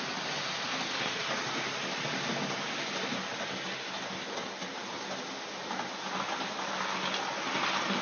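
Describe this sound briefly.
Model passenger train running along the track.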